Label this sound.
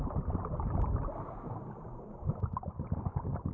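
underwater water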